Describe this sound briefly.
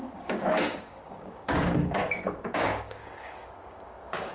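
Heavy wooden church door being opened and shut with its iron latch, a series of knocks and clunks.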